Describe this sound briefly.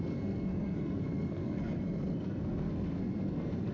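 Boeing 767-300's jet engines heard from inside the cabin: a loud, steady low rumble.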